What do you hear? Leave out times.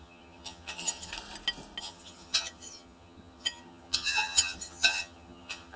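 Metal spoon stirring in a bowl.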